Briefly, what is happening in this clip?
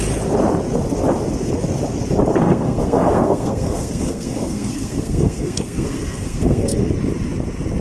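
Wind buffeting the microphone of a camera on a moving bicycle, a steady rushing noise.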